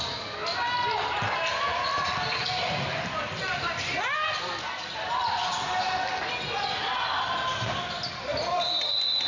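Indoor basketball game: sneakers squeaking on the hardwood court, the ball bouncing, and players and spectators calling out, all echoing in a large gym. Near the end a referee's whistle blows a steady note for about a second as play stops.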